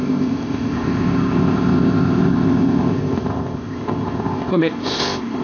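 Suzuki V-Strom 650's V-twin engine running at low speed while the motorcycle is ridden, its note rising a little and then easing off about two and a half seconds in, with a light rush of wind.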